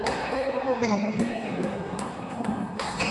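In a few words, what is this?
table tennis ball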